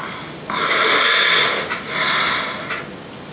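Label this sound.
breathing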